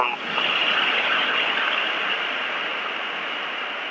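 Steady hiss on a telephone line during a pause in speech, fading slightly over a few seconds.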